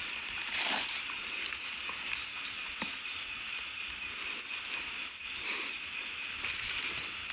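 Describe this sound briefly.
Night-time insect chorus: a steady, high-pitched pulsing trill, with a few faint rustles and knocks from handling the net and sack.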